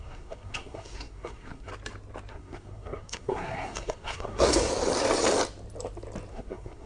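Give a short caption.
Close-miked eating sounds.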